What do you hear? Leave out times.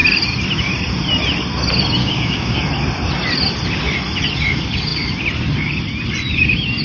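Insects trilling steadily at a high pitch, with repeated short chirps over the drone and a low rumbling outdoor noise underneath.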